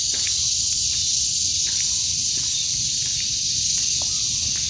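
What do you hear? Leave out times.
Steady high-pitched insect chorus hissing without a break, over a low rumble, with faint scattered ticks of footsteps on the path.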